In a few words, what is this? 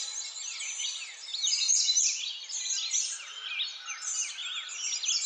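birds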